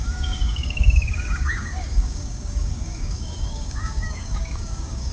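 Wild birds calling in the trees: a short whistled note, then a rapid run of notes falling steadily in pitch for about a second, followed by scattered short chirps.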